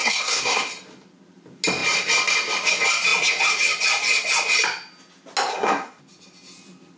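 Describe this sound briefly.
Hand file scraping back and forth on a square steel tube bracket, in three runs of quick strokes. Shorter metallic clinks and knocks from steel parts set down on the workbench come after.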